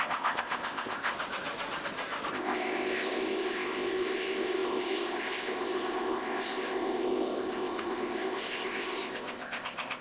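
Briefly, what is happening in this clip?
Norfolk & Western Class J 611 steam locomotive running at speed, heard from the cab as a steady rush of running noise.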